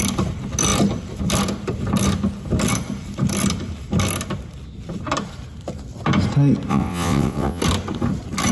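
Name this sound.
ratchet wrench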